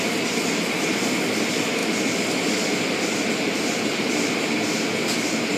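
Automatic car wash heard from inside a car: a steady rush of water spray on the glass mixed with the noise of the spinning wash brushes and machinery.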